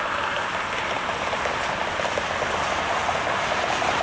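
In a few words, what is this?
jet engine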